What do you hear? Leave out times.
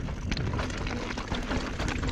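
Wind rushing over a chest-mounted action camera's microphone as a mountain bike descends, with its tyres crunching over rocky dirt and the bike clattering over bumps.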